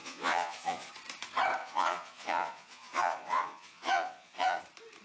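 Small dog barking repeatedly, about two sharp barks a second.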